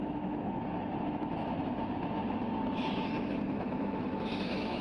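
Electric-locomotive-hauled express train with LHB coaches passing through a station platform at speed. The loud, steady rush of wheels on rail carries a steady whine. From about 3 s in, bursts of clatter come roughly every one and a half seconds as the coaches go by.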